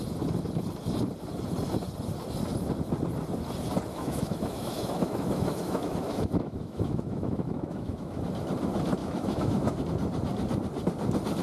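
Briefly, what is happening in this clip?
Passenger coach of a steam-hauled train running along the line, heard from an open carriage window: a steady, continuous rumble of wheels on the rails with a hiss of passing air above it.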